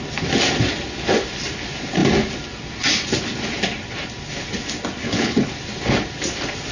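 Cardboard model kit boxes being handled and set down on a wooden table: a string of light knocks and rustles, the loudest about two seconds in.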